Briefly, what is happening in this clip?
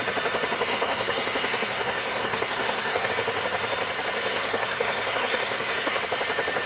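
Boeing CH-47 Chinook tandem-rotor helicopter running on the ground with both rotors turning: a steady, loud rush of rotor and engine noise under a constant high turbine whine.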